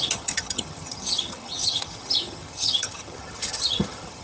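Sharp metal clicks of a pick and screwdriver working at the circlip and seal of a motorcycle fork slider: a quick cluster in the first second, then single clicks about three and four seconds in. Behind them a small bird chirps over and over, short falling notes about twice a second.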